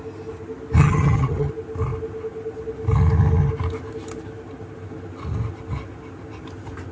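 Yellow Labrador retriever making low, rough grumbling groans: two louder ones about a second and three seconds in, and fainter ones between and after.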